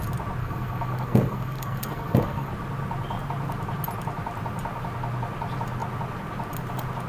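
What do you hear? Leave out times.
Puppy play-biting and pawing at a person's hand on a bed.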